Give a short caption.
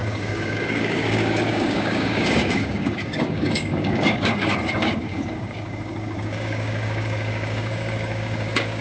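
Diesel engines of a JCB 3DX backhoe loader and nearby Swaraj 735 FE tractors running steadily with a low hum.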